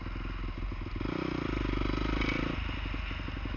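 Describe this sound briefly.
Supermoto motorcycle engine under way, the revs rising and falling again and again as the bike is ridden slowly.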